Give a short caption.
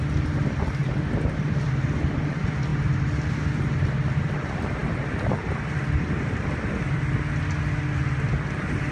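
Steady low mechanical hum made of several held tones.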